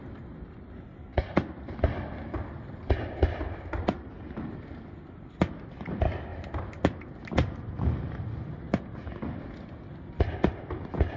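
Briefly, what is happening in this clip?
Aerial fireworks display: shells launching and bursting in a rapid, irregular string of sharp bangs, bunched in several clusters.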